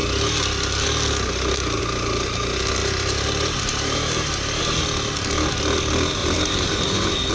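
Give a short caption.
Lifan KPT motorcycle engine running at low revs over a rough dirt track.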